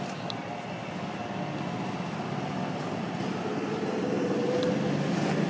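Steady background hiss and hum, with one short click about half a second in.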